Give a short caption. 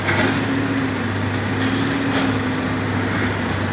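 Diesel engines of logging trucks and a log-loading excavator running steadily, with a few sharp knocks of rubber-wood logs being handled.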